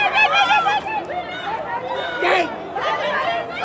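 Teenagers in a street crowd laughing and calling out, several voices overlapping, with a quick run of laughs in the first second.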